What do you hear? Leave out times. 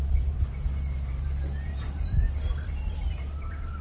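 Outdoor ambience: scattered short bird chirps over a steady low rumble.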